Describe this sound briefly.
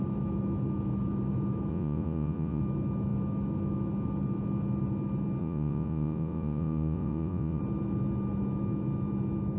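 Boeing 737 MAX 8 jet engines (CFM LEAP-1B turbofans) at climb power, heard inside the passenger cabin as a steady drone. A low hum and a fainter higher whine sit over an even rush of air.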